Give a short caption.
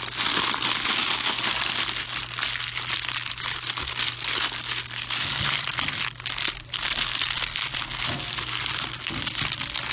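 Thin plastic packaging bag crinkling and rustling as it is pulled off and crumpled by hand, with many sharp crackles throughout.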